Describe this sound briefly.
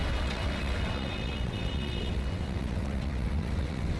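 Street traffic noise: a steady low rumble of passing cars.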